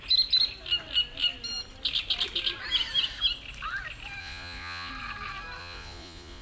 Morasko, close to Campus UAM, Moraskie ponds - teenager ducks
(binaural) many different birds sharing space around the pond. a group of young ducks running right by my feet. as usual plenty of people resting at the pond, walking around, feeding the birds.